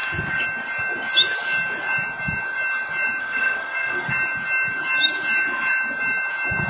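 A bird's high, falling whistle, given three times: at the start, about a second in, and about four and a half seconds in. Beneath it run a faint steady high-pitched tone and a low rumble.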